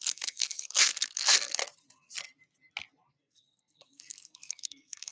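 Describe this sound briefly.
Foil trading-card packs being torn open and crinkled by hand, in three bouts of crackly rustling with short pauses between.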